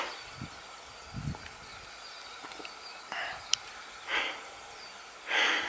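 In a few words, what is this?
breathing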